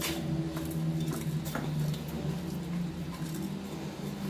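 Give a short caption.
Salt-stuffed lemon quarters being pushed down by hand into a glass jar: soft squishing, with a few sharp clicks against the glass.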